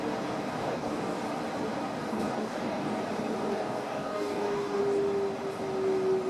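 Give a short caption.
Yurikamome rubber-tyred automated guideway train heard from on board while running: a steady running noise and hum.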